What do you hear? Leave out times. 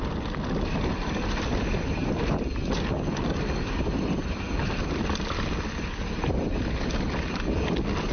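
Wind buffeting the camera microphone and mountain-bike tyres rumbling over a dirt trail at speed, a continuous rush of noise.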